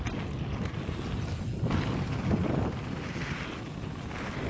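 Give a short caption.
Wind rushing over a mountain bike's action-camera microphone, with tyres rolling over a gravel trail and the bike rattling and knocking over bumps throughout.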